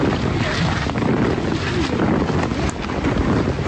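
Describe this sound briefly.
Coffee branches and leaves rustling as ripe coffee cherries are stripped off by hand and patter down through the bush, with voices talking in the background.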